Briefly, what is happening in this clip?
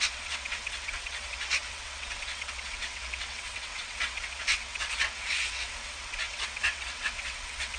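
TWSBI ECO fountain pen with an extra-fine nib scratching faintly across paper while writing by hand: many quick, irregular nib strokes and taps, with a few longer strokes drawn out.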